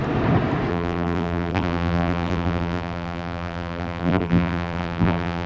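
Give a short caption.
Deep, continuous rumbling of an iceberg collapsing.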